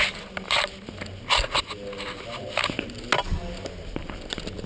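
Irregular sharp knocks and short scuffs, roughly one or two a second: fencers' footwork on the floor and handling knocks of the épée guard carrying the camera.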